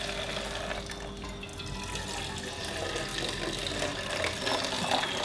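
Hot sweetened milk tea poured in a long, steady stream from a height into a stainless steel pitcher, splashing and gurgling into the metal cup. This is pulling the tea between pitchers to aerate it and build foam.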